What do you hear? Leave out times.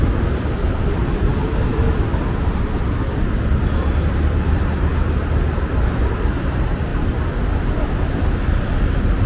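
City road traffic: cars and vans passing through a junction, a steady low rumble of engines and tyres.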